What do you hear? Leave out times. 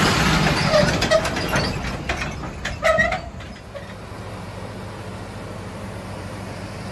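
First a quieter steady hum with several held tones.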